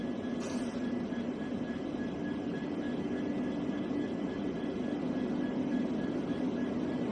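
Electric locomotive running slowly toward the listener, a steady hum with a few held tones that slowly grows louder. A brief hiss comes just under half a second in.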